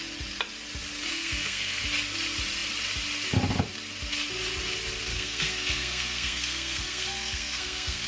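Sliced bacon sizzling and frying in a hot cast iron skillet, the sizzle thickening as the strips go in and are pushed around with a wooden spoon. A brief knock comes about three and a half seconds in.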